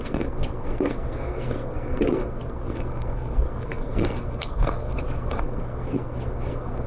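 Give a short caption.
Black slate cubes being crunched and chewed right against a lavalier microphone: a steady, irregular run of sharp, gritty crunches, over a steady low hum.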